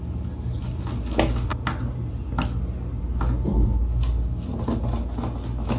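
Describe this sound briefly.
Scattered small clicks and taps of a screwdriver and wire being worked into the terminals of a magnetic contactor, over a steady low hum.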